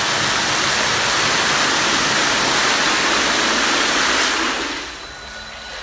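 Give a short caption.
A ring of fountain jets splashing water into a round wooden tank, a steady rushing splash.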